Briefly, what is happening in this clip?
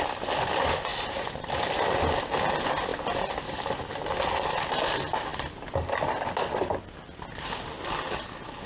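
Plastic courier mailer bag crinkling and rustling as it is cut open with scissors and handled, on and off, with a few sharp louder crackles.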